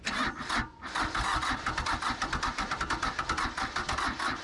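Electric starter cranking the diesel engine of a Nissan (Hanix) N300 mini excavator: a short burst, a brief stop about a second in, then steady, quick, even cranking. The engine turns over freely now that the water has been cleared from it, and it nearly fires but does not start.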